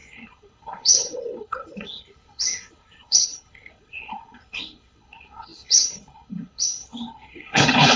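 Birds chirping: short, high chirps about once a second, with fainter scattered calls between them. A brief, loud burst of noise comes near the end.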